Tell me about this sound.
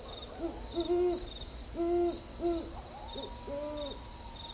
evening sounds with coyote howl and yep mixed with owls and their calls ... beautiful summer evening night sounds